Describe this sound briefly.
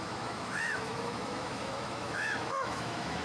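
Common ravens calling.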